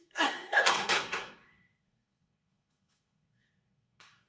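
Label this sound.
laughter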